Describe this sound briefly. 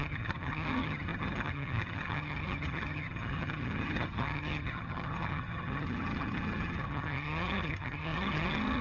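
Small two-stroke gas engine of a 1/5-scale RC buggy, heard from a camera mounted on the car, revving up and down over and over as it is driven around the track. Other RC cars' engines run close by.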